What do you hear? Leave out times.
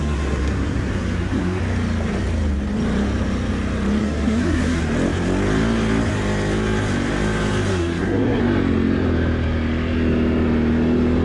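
ATV engine running hard, its revs rising and falling again and again as the throttle is worked over rough ground.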